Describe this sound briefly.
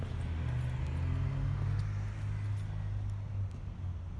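A 2017 Suzuki GSX-R1000R's inline-four engine running through a Yoshimura exhaust at a steady low-rpm note.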